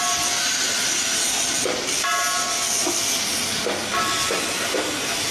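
Steel wire rope knocking and scraping against a winch drum's steel flange as it is threaded through by hand: scattered sharp knocks and three short squeaks, over a steady hiss.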